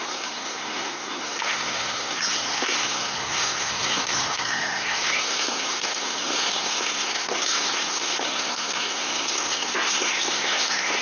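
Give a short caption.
Lamb liver and tail-fat kebabs sizzling on skewers over a charcoal barbecue, with a steady hiss and many small crackles and pops.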